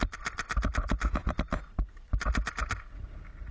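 DP G5 paintball marker firing rapidly, about eight shots a second: a string of about a dozen sharp pops, a short pause, then about six more. Wind rumbles on the microphone underneath.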